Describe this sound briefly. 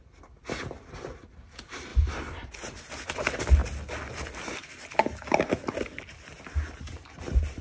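A dog rooting through a plush fabric snuffle mat: irregular rustling and crinkling of the fabric with a few short knocks and crunches as it finds hidden treats.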